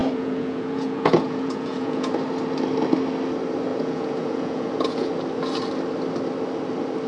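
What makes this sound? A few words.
pots and utensils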